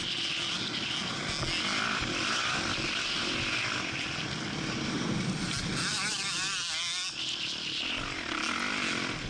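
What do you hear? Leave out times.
Kawasaki KX450F motocross bike's single-cylinder four-stroke engine ridden hard under throttle, with wind noise on the microphone.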